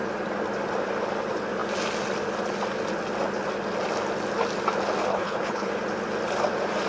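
Steady outdoor background noise: a low rumble and hiss of wind on the microphone over a constant low hum, with a few faint clicks scattered through.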